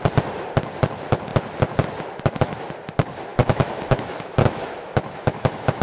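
Lonestar Brokat/Blue Category 2 fireworks battery firing shot after shot: a quick, uneven run of sharp reports, about four to five a second, over a steady crackling hiss from the gold brocade bursts. The reports stop near the end.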